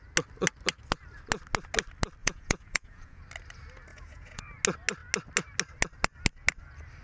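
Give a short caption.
Steel chisel chipping into chalky white rock around an embedded stone.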